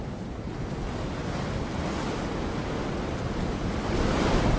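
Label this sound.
wind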